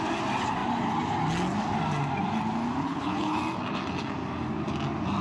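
Two drift cars sliding in tandem at full throttle, their engines revving up and down and their tyres screeching and smoking.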